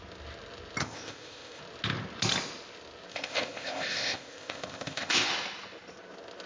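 Metal clinks and clatter of a wrench, bracket bolt and steel hydraulic line being handled as the line is worked free: a sharp clink about a second in, two close together about two seconds in, scraping and rustling after, and the loudest clink near the end.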